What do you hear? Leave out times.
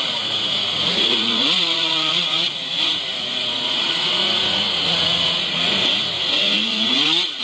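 125cc two-stroke motocross bike engine at race pace on the dirt track, its pitch rising and falling again and again as the rider works the throttle and gears.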